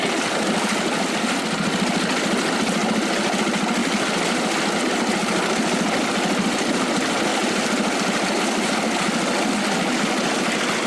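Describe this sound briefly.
Tohatsu 5 hp four-stroke outboard motor running steadily in a test tub of water, cowling off.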